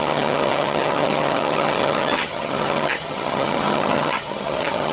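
Steady drone of a diesel railcar heard from inside its driver's cab while running. Four sharp clacks fall in the second half.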